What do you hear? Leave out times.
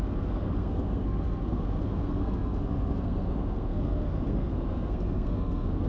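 A car cruising at expressway speed: steady tyre and wind noise with a low engine drone, heaviest in the bass and unchanging throughout.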